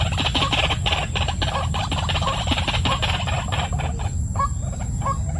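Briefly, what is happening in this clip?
White-breasted waterhens calling.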